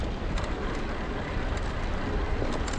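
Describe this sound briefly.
Riding noise from an electric mountain bike on a trail: steady wind rumble on the microphone, tyres rolling over the ground, and frequent small clicks and rattles from the bike jolting over roots and stones.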